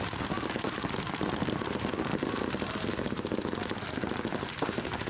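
Paintball markers firing rapidly and continuously from several players at once, a dense, steady clatter of pops.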